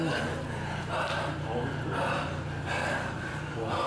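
Two ssireum wrestlers straining against each other in a clinch, breathing hard: heavy, gasping breaths come about once a second over a low steady hum.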